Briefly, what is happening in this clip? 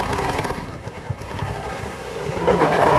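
Fingertips scratching in circles on the lid of a cardboard pizza box, a dry rasping that swells and fades in slow waves.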